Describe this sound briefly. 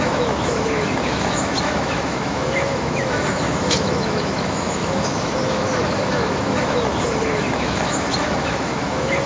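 Outdoor countryside ambience.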